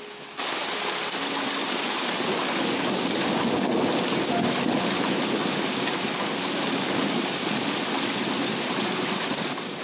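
Heavy rain pouring down, cutting in abruptly near the start, with a rumble of thunder that swells to its loudest around three and a half to four and a half seconds in and then fades.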